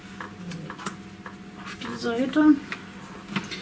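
Light clicks and rustles of a folded cardstock pop-out card being handled, with a brief murmured word or two a couple of seconds in.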